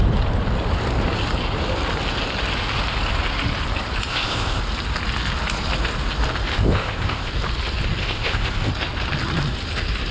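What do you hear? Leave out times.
Wind buffeting the microphone of a camera riding on a moving bicycle: a steady low rumble.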